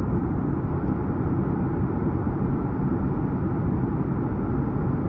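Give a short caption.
Steady cabin noise inside a Boeing 737-9 MAX in flight: the drone of its CFM LEAP-1B engines mixed with airflow rush, heard from a window seat, unchanging throughout.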